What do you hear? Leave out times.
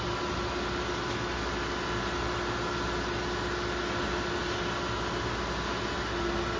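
Steady ship's engine-room machinery noise: a constant drone with a steady hum and a couple of steady whining tones, unbroken throughout.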